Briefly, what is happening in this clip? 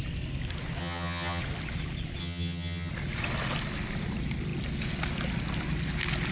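Shallow seawater lapping and washing through seaweed over a rocky reef flat, with a hiss that swells and fades. A steady low rumble runs underneath, and there are a few sharp knocks.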